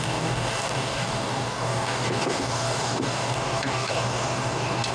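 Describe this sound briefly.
Sugar-coated croissant dough sizzling on a hot electric waffle iron, a steady hiss.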